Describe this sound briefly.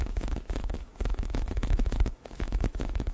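Faux leather neck pillow squeezed and rubbed by hands right at the microphone: a dense, uneven crackling and scratching of the leather with deep handling thumps underneath, easing off briefly a few times.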